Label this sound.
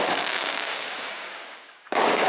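fireworks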